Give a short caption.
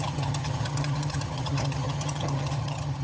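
Modified pulling truck's engine running loudly with a rough, crackling idle while hooked to the sled before the pull.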